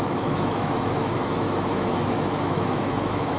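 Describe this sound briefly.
Electric fan running: a steady even rush of air with a faint hum.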